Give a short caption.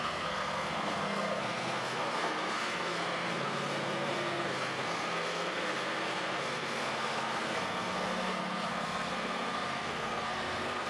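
John Deere X320 riding mower's 22 hp Kawasaki engine running steadily while the tractor is driven slowly around inside a garage.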